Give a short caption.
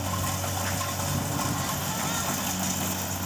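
Kubota rice combine harvester's diesel engine running steadily under load as the machine cuts and threshes rice, its low drone dipping briefly a few times, with a dense rushing clatter of the harvesting mechanism over it.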